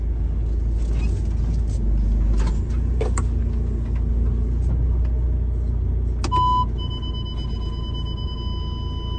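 Steady low rumble of a 4x4 crawling over a rough bush track, heard from inside the cabin, with a few knocks. About two-thirds of the way through, the parking sensors give a short beep and then a steady warning tone that holds: an obstacle is close to the vehicle.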